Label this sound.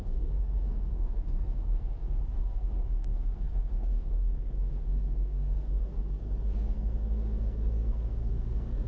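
car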